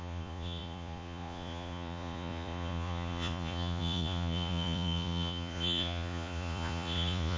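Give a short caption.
Road vehicle noise: a steady low rumble.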